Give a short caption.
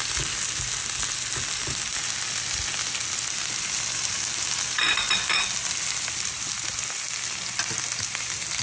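Sliced zucchini, onion, bell pepper and spinach sautéing in a nonstick frying pan: a steady sizzle with occasional soft knocks of a spatula stirring. Late on, a brief loud ringing clatter.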